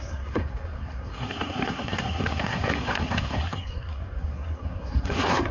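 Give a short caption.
Cordless drill spinning an 8 mm socket on a universal joint and extension, unscrewing the rear screw of the HVAC blend door actuator under the dash.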